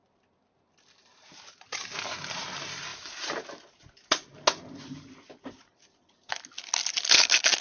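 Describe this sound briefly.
Plastic wrapper of a Bowman baseball jumbo card pack crinkling and being torn open, in three long bouts of crackling with short pauses between.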